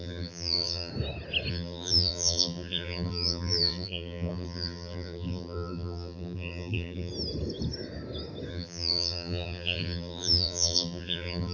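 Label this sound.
bird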